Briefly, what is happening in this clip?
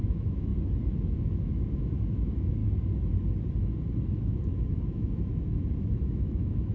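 Jet airliner cabin noise during descent: a steady low rumble of engines and rushing air heard through the cabin, with a faint steady whine over it.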